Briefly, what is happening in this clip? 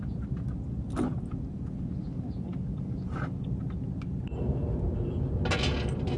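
Dog collar tags jingling and clinking in scattered clicks as a dog drinks from a water bowl, over a steady low rumble.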